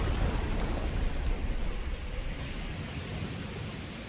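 Steady rain with a low thunder rumble that builds a little before halfway, then fades away over the second half.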